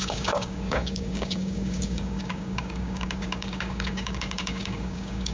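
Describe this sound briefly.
Light clicks and taps of a metal measuring spoon and spice jars against a glass mixing bowl as spices are measured into dry breading mix.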